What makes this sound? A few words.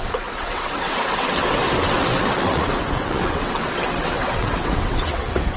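waves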